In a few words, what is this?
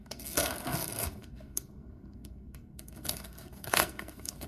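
card pack wrapper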